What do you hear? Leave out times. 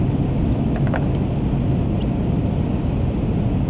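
Steady low rumble of running machinery with a faint steady hum.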